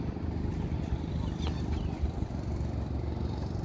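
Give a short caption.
Steady low outdoor rumble.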